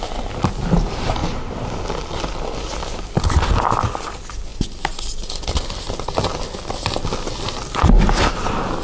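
Crumbled gym chalk reforms being scooped, squeezed and dropped by hand: a steady soft crunching and crackling as the chunks break up and the powder pours. A loud dull thump comes about seven and a half seconds in, as a double handful lands in the powder.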